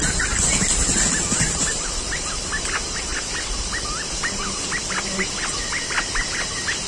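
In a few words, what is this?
forest quail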